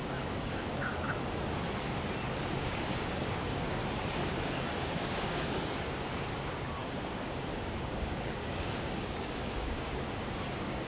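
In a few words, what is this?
wind and waves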